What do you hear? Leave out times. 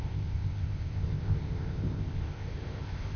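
A car's engine and tyres in motion: a steady low drone that shifts in pitch several times as the car changes speed, with a few short knocks.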